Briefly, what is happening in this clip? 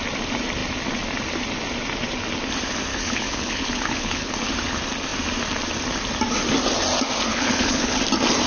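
Duck curry frying in oil in a pan, with a steady sizzle.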